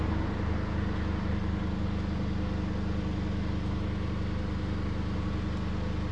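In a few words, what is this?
drain jetter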